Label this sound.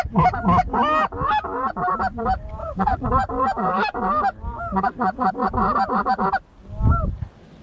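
goose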